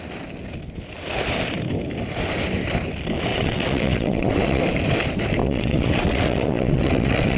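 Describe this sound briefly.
Wind rushing over an action camera's microphone mixed with skis sliding over groomed snow in a fast downhill run.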